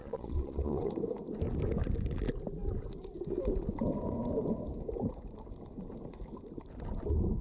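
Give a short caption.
Muffled underwater sound of a submerged camera: water surging and gurgling against the housing in low, irregular swells as the snorkeler swims.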